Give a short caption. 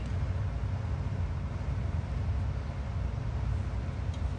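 Steady low background hum.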